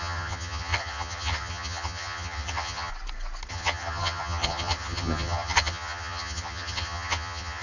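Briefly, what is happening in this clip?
Underwater ambience picked up by an action camera in its waterproof housing during a breath-hold dive in shallow water.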